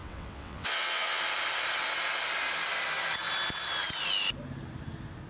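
A loud, steady hiss starts suddenly about half a second in, lasts about three and a half seconds and cuts off suddenly, with faint whistling tones that fall in pitch just before it stops.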